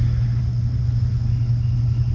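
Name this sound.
rumble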